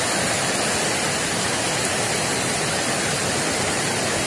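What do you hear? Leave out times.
Fast water rushing down a concrete channel and over the falls: a steady, even rush with no breaks.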